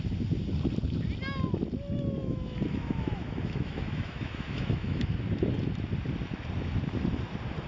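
Wind buffeting the microphone over shallow surf washing up the shore. About a second in, a short pitched call is heard, falling in pitch and lasting about two seconds.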